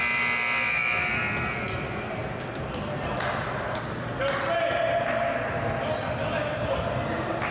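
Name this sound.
scoreboard horn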